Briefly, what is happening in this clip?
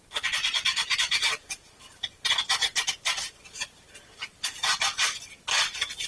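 Sandpaper rubbed over cast resin pieces in quick back-and-forth scratchy strokes, coming in bursts with short pauses between them.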